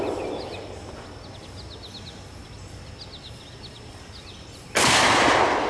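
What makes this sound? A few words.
revolver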